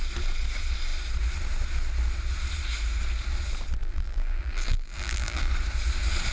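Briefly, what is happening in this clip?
Wind buffeting a pole-mounted action camera's microphone as a snowboard runs downhill, with the board's edges scraping and hissing over the snow.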